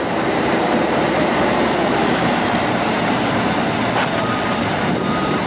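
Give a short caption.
Case SV300 skid steer's 3.2-litre four-cylinder turbo diesel running, its note rising and falling several times as the machine is worked.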